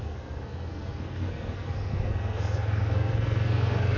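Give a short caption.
Vehicle engines running at idle in a low steady hum.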